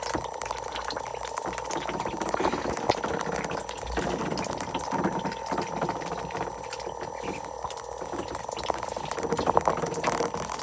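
Blue Swedish ducks dabbling in tubs of water and wet mash, their bills sifting and slurping with a fast, irregular run of wet clicks and splashes.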